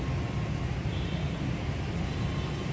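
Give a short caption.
Road traffic.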